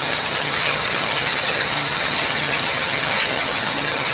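Running water, a steady, even rush.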